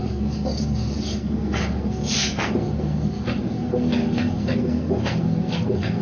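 Marker pen writing on a whiteboard: many short, faint strokes, with one brief louder rasp about two and a half seconds in.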